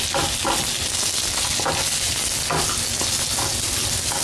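Sliced mushrooms sizzling as they sauté in a nonstick frying pan, stirred with a slotted wooden spatula that knocks against the pan a few times.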